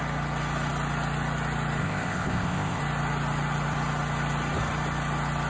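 Black Max 8450 portable generator's Honda engine running steadily at a constant governed speed.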